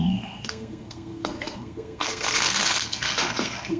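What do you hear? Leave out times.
Paper cards and a cellophane bag handled by hand: soft rustling and crinkling with scattered small clicks.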